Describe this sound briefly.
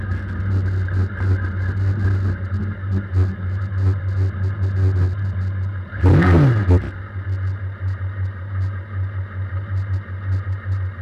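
Suzuki Hayabusa 1300 inline-four motorcycle engine in a race car, breathing through an Akrapovic exhaust, idling steadily.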